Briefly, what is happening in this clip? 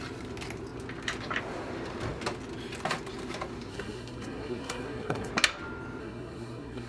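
Contoure convection microwave running on its popcorn program, a steady hum. Scattered clicks and knocks of things being handled on a pantry shelf sound over it.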